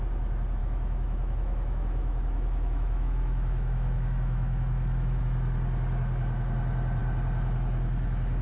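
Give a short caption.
1986-model heavy truck's diesel engine idling steadily, heard from inside the cab and sleeper.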